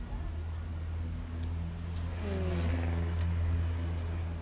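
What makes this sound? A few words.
engine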